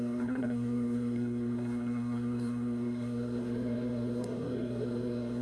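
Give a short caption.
Industrial single-needle sewing machine: the motor hums steadily.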